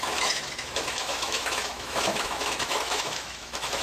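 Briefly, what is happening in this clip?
Frozen mixed vegetables clattering into a loaf pan and being spread around: a dense, continuous rattle of many small frozen pieces.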